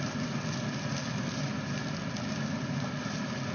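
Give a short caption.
Fried rice sizzling and crackling in a nonstick frying pan as a wooden spatula stirs and turns it, over a steady low hum.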